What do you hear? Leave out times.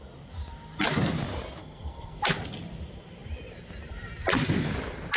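Aerial fireworks going off.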